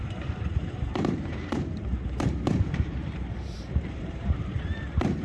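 Fireworks display: aerial shells bursting in a string of sharp bangs, about eight of them, several in quick pairs, over a steady low rumble.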